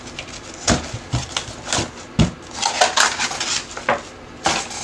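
Trading card packs and cardboard boxes being handled on a table: scattered light clicks, taps and short crinkles, with a quick cluster of sharper ones about three seconds in.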